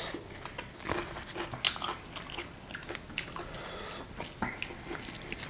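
Close-miked eating sounds: chewing and biting with small crackles and clicks, as flaky Kerala parotta flatbread is torn by hand and eaten. There is a loud crisp crunch right at the start.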